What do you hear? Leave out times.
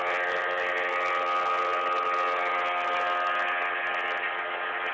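Outboard motor of a small boat running steadily at speed: a loud, continuous droning hum whose pitch shifts slightly now and then.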